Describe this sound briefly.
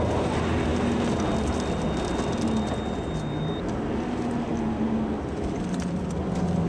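Nissan Skyline R33 GT-R's twin-turbo straight-six heard from inside the cabin, running under load around a race circuit.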